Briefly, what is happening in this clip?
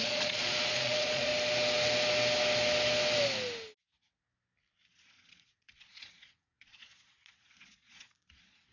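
Vacuum cleaner running loudly with a steady motor whine.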